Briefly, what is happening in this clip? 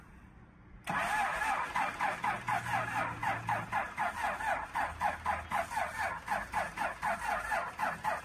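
Cummins 6BT inline-six diesel being cranked on its electric starter motor. The starter runs in a fast, even pulsing beat as each cylinder comes up on compression, cuts in suddenly and is released after nearly half a minute, and the engine never fires. The hard starting is blamed on a faulty feed pump and vacuum that let the injection pump drain of diesel.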